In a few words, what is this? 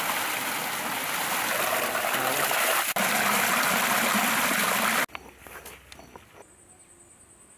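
running water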